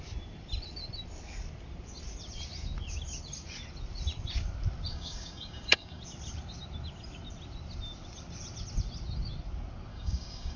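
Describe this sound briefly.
Songbirds chirping and calling on and off, many short high notes, over a steady low rumble of outdoor noise.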